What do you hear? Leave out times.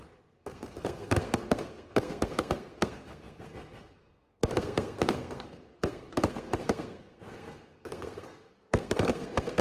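Aerial fireworks from a La Rosa International Fireworks display.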